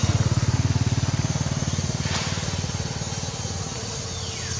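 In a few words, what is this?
vehicle engine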